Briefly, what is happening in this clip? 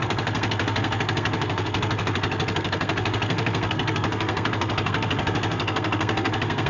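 A small boat's engine running loud and steady at a constant speed, with a fast, even pulsing beat.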